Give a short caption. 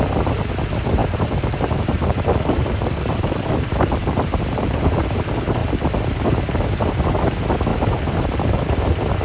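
Honda XR100R's air-cooled single-cylinder four-stroke engine idling steadily, heard close to the cylinder head. The owner puts the noise it makes down to the valve adjustment.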